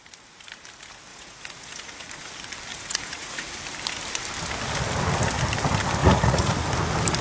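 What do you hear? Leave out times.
Rain falling, with rolling thunder. It fades in from silence.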